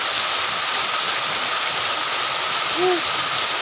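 Small waterfall pouring steadily into a ditch pool, a constant rushing of water. About three seconds in, a brief voiced 'hm' rises and falls in pitch.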